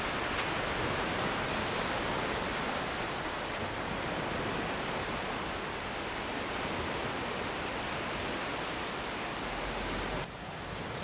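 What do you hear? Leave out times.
Steady outdoor ambience.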